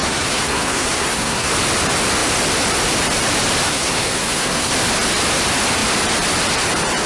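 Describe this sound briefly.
Loud rushing noise of air and a jet turbine, picked up by a camera riding on a radio-controlled model jet in flight.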